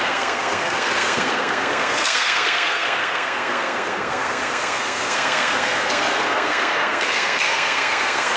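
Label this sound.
whistle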